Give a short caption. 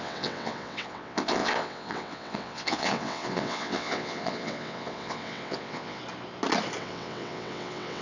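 Skateboard wheels rolling on asphalt, broken by a series of sharp clacks as the wooden deck and tail pop and slap down onto the pavement during flatground trick attempts.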